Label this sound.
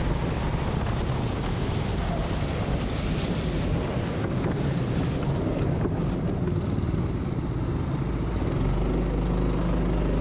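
go-kart engine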